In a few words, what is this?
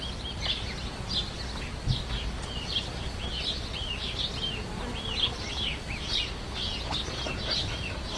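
duckling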